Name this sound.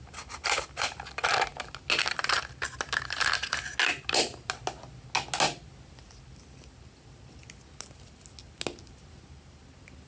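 slime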